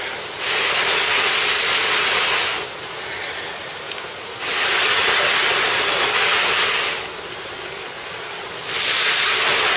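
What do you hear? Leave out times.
A person blowing long, steady breaths into a smouldering tinder bundle to bring the ember to flame.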